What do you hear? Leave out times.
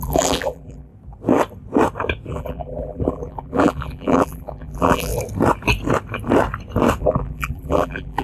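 Close-miked eating of rice and chicken curry by hand: wet chewing, lip smacking and crunchy bites, with many short clicks throughout.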